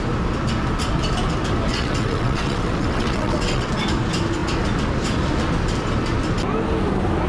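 Metal spatula clicking and scraping on a teppanyaki flat-top griddle as shrimp are turned, many short clinks over a loud, steady low rumble of the kitchen.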